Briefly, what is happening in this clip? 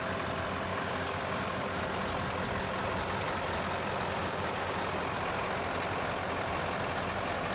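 Scania truck's diesel engine idling steadily.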